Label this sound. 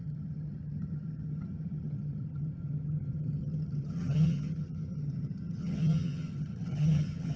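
wheel loader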